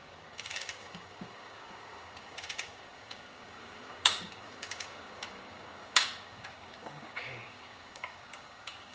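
Ratchet wrench on an extension clicking in short runs as a new spark plug is turned down in the engine's cylinder head, with two sharper, louder clicks about two seconds apart midway through.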